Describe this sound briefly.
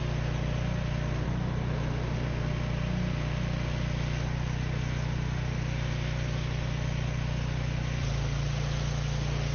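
Small gasoline pressure washer engine running steadily at full throttle, with the hiss of its high-pressure water jet spraying against the excavator's steel panels.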